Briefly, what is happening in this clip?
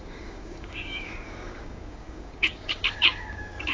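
Young black kittens meowing: a short, faint, high mew.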